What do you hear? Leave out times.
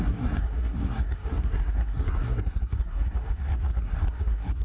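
Engine of a small fast watercraft running at speed, a steady drone over wind and rushing, splashing water.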